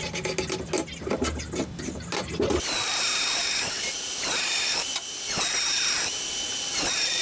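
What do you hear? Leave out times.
A few light knocks and scrapes of steel strip handled on a metal bench.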